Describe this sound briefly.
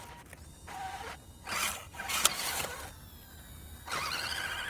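Electric motor and gearbox of an Axial SCX10 1/10-scale RC Jeep crawler whining, the pitch rising and falling as the throttle changes.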